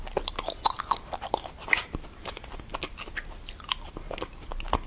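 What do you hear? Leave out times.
Close-miked chewing of soft, foamy marshmallows.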